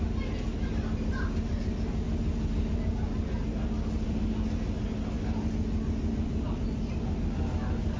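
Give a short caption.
Passenger ferry's engine running with a steady low rumble and drone, heard from on board.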